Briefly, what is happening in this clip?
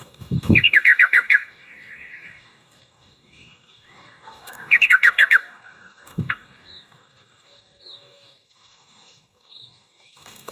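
Yellow-vented bulbul singing.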